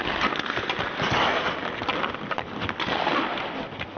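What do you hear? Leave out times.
Ice hockey skate blades carving and scraping across the ice in tight turns and cutbacks, in repeated hissing surges, with sharp clicks of a stick on the puck and ice.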